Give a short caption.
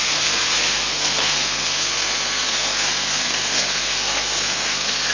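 Steady hiss with a low electrical hum.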